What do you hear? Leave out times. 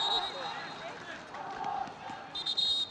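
Football pitch-side ambience: faint, distant shouts of players and spectators over a steady background.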